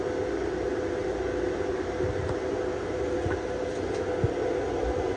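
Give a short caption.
Steady electrical hum and fan whir from a running off-grid solar inverter, with a few constant tones over a rushing noise.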